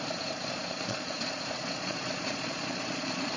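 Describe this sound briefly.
Mercedes Atego fire truck's diesel engine idling steadily.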